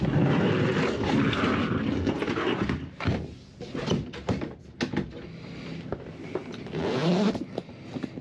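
Gear being shifted around on a pontoon boat deck: fabric rustling and objects scraping, with scattered knocks and clicks. Near the end comes a rasp as the zipper on the vinyl boat enclosure is pulled.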